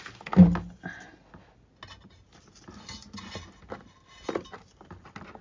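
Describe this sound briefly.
Plastic and metal parts of a small space heater being handled during disassembly: scattered clicks, knocks and clatter.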